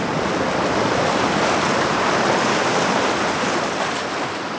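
Ocean surf washing on a beach, swelling to a peak and then fading away.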